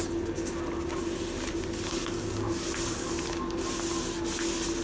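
Hands rubbing a freshly glued copy-paper page flat onto a journal page. It makes a soft swishing hiss that swells and fades in repeated strokes.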